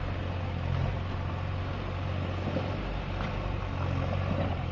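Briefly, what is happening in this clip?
JCB backhoe loader's diesel engine running as the machine pushes and spreads gravel, the engine note swelling and easing several times as it works. People talk in the background.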